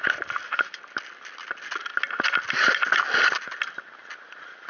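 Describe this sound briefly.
Handling noise from scuba gear: a buoyancy compensator and its regulator hoses being adjusted, with irregular clicks, knocks and rubbing.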